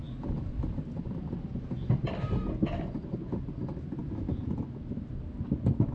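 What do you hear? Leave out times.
Alpine coaster sled running on its steel rail track.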